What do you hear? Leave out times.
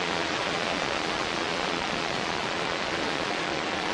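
Steady, even hiss.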